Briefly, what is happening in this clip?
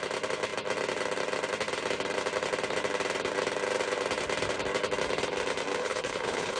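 Yamaha Banshee's twin-cylinder two-stroke engine blipped over and over, each blip jumping up in revs and falling back, in two runs of quick blips.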